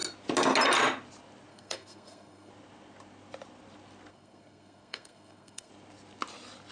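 Kitchenware clatter as thick chocolate batter is poured into a multicooker's nonstick bowl. There is a louder clatter of dish and spoon lasting about half a second near the start, then a few single light clinks.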